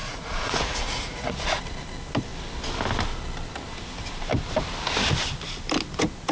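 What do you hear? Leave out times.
Interior controls of a 2022 Lexus ES 350 being pressed and worked by hand to check for rattles.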